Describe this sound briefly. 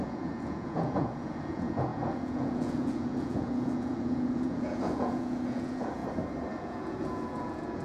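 Inside a London Underground S7 Stock train running with steady rumble and wheel clicks, the electric traction whine gliding down in pitch as it brakes for the station.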